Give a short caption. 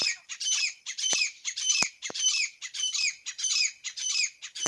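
Grey francolin calling.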